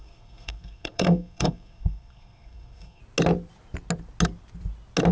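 Plastic chess pieces set down on a board on a wooden table and chess clock buttons pressed in quick alternation during a blitz time scramble: a series of sharp, separate knocks.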